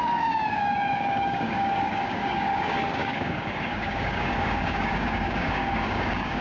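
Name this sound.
train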